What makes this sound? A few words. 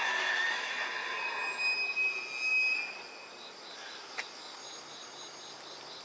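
train, insect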